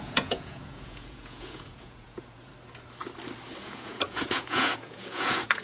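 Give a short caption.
Glove lace being drawn through the lacing holes of a leather baseball glove's fingers.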